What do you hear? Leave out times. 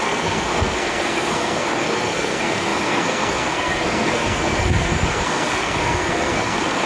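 Handheld hair dryer blowing steadily as short hair is blow-dried: an even rush of air at a constant level.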